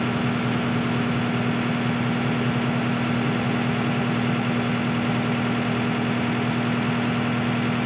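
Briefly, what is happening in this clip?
Steady diesel engine hum from a SANY crawler excavator loading a dump truck, with the truck's engine running as it stands. The pitch holds even, with no rise or fall.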